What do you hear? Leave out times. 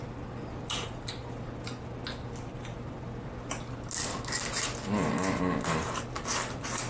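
Close-miked eating of snow crab legs.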